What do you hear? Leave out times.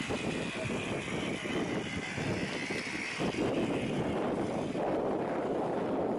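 Loud, uneven rushing noise of wind buffeting the microphone as it moves along the road, with indistinct voices mixed in.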